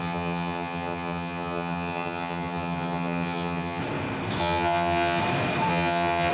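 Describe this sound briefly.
Hong Kong MTR M-Train electric multiple unit running through the tunnel with a steady rumble, heard from inside the car.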